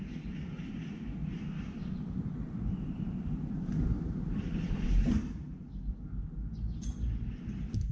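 Steady low rumble of city traffic, with a louder thump about five seconds in. Near the end a few sharp knocks and swishes as a crow flies in and lands on the metal balcony railing.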